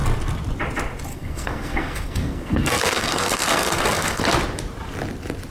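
Plastic bag of mini marshmallows crinkling as it is handled and emptied over the pie, loudest for about two seconds starting nearly three seconds in.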